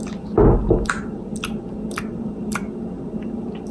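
Lip smacks and tongue clicks of a man tasting a sip of energy drink: a louder mouth sound about half a second in, then about four sharp smacks roughly half a second apart.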